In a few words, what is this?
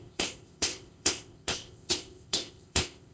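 hammer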